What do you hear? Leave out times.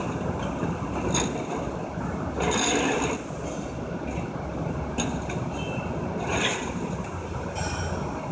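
Steady workshop background noise with a few short metallic knocks and scrapes as a welded metal pipe tee is handled and turned.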